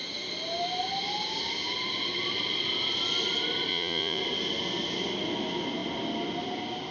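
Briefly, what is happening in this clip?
JR West 113 series electric train running around a curve: steady high wheel squeal, with a motor whine that rises in pitch as it gathers speed.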